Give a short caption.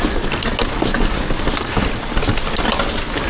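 Mountain bike rolling over rocks and roots: irregular clicks, knocks and rattles from the tyres, chain and bike on the rough trail.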